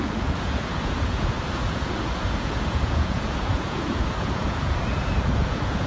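Ocean surf breaking offshore as a steady wash of waves, with wind buffeting the microphone as a rumble underneath.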